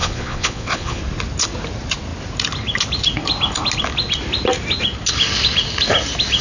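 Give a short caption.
Rapid, high chirping in long pulsing runs, over many short clicks and crackles scattered throughout.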